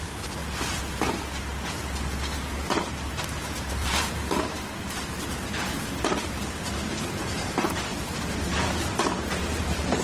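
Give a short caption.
Tennis rally.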